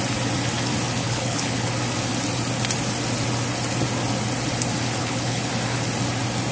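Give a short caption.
Chopped onion frying in melted butter in a skillet: a steady sizzle and bubbling with a few small pops. A steady low hum runs underneath.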